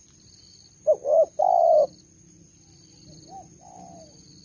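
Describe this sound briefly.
A spotted dove (tekukur) cooing over and over.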